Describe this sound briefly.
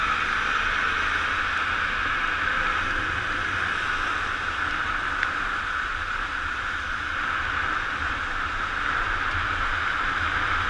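Heavy low wind rumble and wheel noise from a bicycle ridden on a wet road, picked up by a camera mounted low beside the rear wheel.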